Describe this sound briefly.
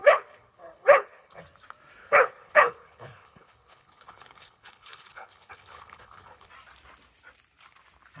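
Dog barking in short, sharp single barks.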